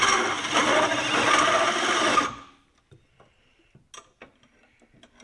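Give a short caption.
Cordless drill driving a large hole saw through the floor of a pickup truck bed, cutting a big round hole. Two long runs of cutting.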